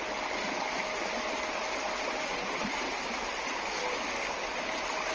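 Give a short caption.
Shallow river water rushing steadily over a gravel and stone bed.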